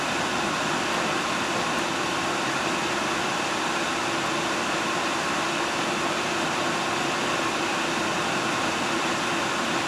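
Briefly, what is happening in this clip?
Steady running noise inside a diesel train's passenger cabin on the move: an even hiss with a low steady hum that stays unchanged throughout.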